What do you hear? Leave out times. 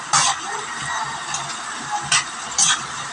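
Diced opo (bottle gourd) sizzling in a wok while it is stirred, with irregular scrapes and clicks of the spatula against the pan.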